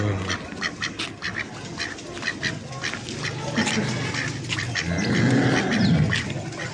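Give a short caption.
A pair of domestic ducks quacking in rapid runs of short, harsh calls.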